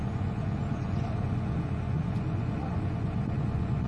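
Diesel engine idling steadily.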